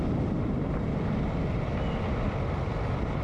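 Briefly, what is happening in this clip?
Motorcycle on the move: steady wind rush and road noise on a helmet-mounted camera's microphone, with the bike's engine mixed in and no change in pace.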